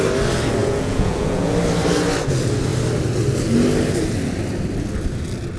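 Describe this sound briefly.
Several IMCA stock car engines running steadily at low revs as the cars roll slowly around the dirt track, with voices faintly over them.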